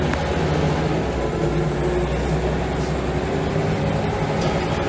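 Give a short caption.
Scania L94UB bus's 9-litre five-cylinder diesel engine pulling under acceleration, heard from inside the passenger saloon.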